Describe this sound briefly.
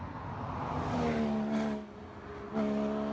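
Competition cars at speed on a tarmac rally stage: a Lotus Exige's engine running hard as it sweeps past.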